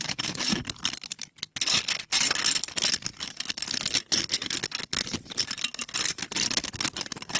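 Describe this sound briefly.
LEGO bricks clicking and rattling: rapid, irregular plastic clicks with a few short pauses.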